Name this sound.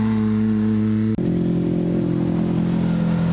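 UTV engine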